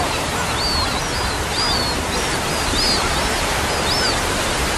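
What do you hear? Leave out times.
Small sea waves breaking and washing up on a sandy beach, a steady surf hiss.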